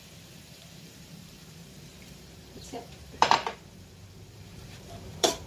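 Minced beef sizzling gently in a stainless steel frying pan, with a metal spoon clanking sharply against the pan twice, a little before three and a half seconds in and again near the end.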